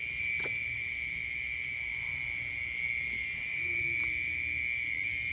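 Steady, high-pitched chirring of night insects such as crickets, unbroken throughout, with a faint short low call about four seconds in.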